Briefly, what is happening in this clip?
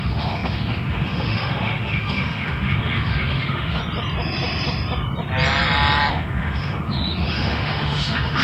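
A free-range flock of chickens and ducks calling.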